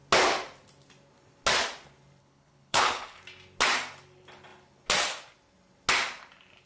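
A long-handled tamper with a flat metal foot pounded down onto cardboard laid over a hard floor: six heavy blows at uneven intervals about a second apart, each ringing briefly in the room.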